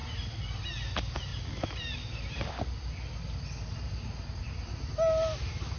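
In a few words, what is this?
animal call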